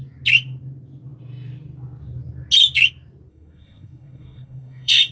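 Budgerigars calling: six short, sharp chirps in three pairs, one pair near the start, one about two and a half seconds in, and one near the end. A low steady hum runs underneath.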